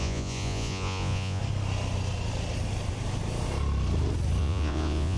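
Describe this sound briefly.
Motorcycle engine running hard, its revs rising and falling several times.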